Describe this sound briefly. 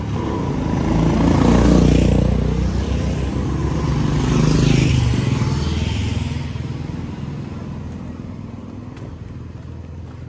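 Motor vehicles passing close by on a street, one after another.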